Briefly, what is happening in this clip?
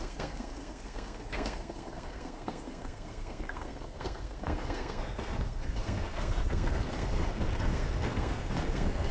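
Heavy rain falling on wet pavement, a steady hiss scattered with small drop ticks.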